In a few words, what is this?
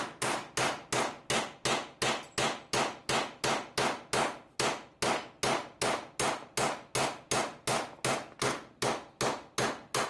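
hammer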